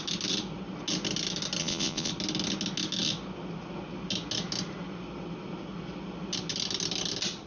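Refrigerator defrost timer being advanced with a screwdriver: its gears ratchet in rapid spells of clicking over the steady hum of the running compressor and freezer fan. Near the end a loud click as the timer switches into defrost, and the hum cuts off.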